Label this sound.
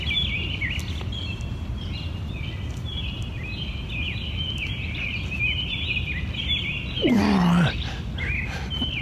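human grunt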